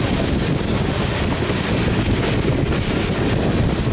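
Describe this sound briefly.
Covered hopper cars of a BNSF grain train rolling past, their steel wheels on the rails making a steady, continuous noise.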